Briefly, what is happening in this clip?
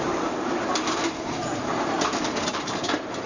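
Toboggan sleds clattering and knocking on the steel slide chute, with sharp clicks scattered through, over a murmur of voices.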